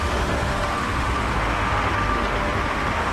berlin wall of sound-kommandantenstr. j.dickens 140909
Berlin, Germany